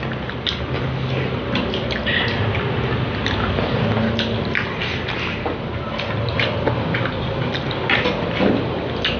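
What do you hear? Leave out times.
Eating by hand: fingers mixing rice and dal on a plate, with scattered small clicks and clinks against the plate and bowls and quiet chewing, over a low steady hum.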